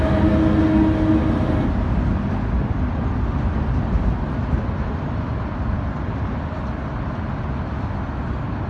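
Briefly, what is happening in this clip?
Diesel locomotive hauling a train of tank wagons.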